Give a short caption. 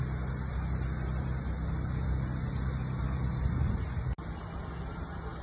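Steady city traffic rumble, a low continuous drone of passing road vehicles.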